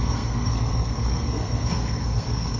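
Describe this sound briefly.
Crickets chirring in one steady high tone over a low steady rumble.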